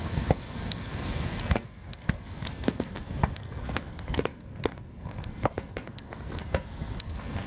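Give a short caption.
Aerial fireworks display: shells bursting in quick succession, with many sharp bangs and crackles over a continuous low rumble.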